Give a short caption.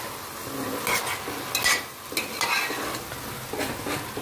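Diced vegetables in tomato paste sizzling in a stainless steel pot while a metal spoon stirs them, with repeated sharp clinks and scrapes of the spoon against the pot.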